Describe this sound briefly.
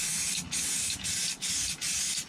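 Aerosol spray-paint can hissing in many short pulses, with a few quieter pauses between sprays.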